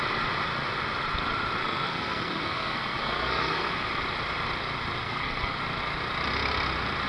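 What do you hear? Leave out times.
Motorcycle engine and road and wind noise while riding in slow traffic, muffled by the action camera's waterproof housing.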